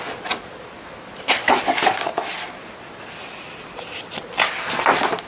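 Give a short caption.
Pages of a large hardcover book being turned by hand.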